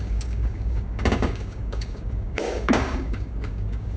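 A few short knocks and clicks of a carving knife and a diamond sharpening plate being handled on the bench, with two sharper clicks close together about three seconds in.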